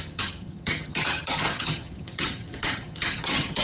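A small dog's claws clicking and tapping irregularly on a hardwood floor, a few sharp clicks a second, as it hops and turns on its hind legs.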